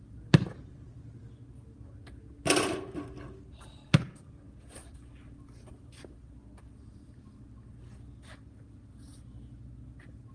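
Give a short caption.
Basketball bouncing on a concrete driveway and striking the backboard and rim.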